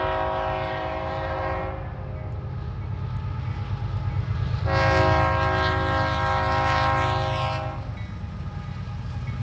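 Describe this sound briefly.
Union Pacific freight locomotives passing close by, their air horn sounding long, long, short, long, the grade-crossing signal. Under and after the horn, a continuous low rumble of the diesels and the freight cars rolling past.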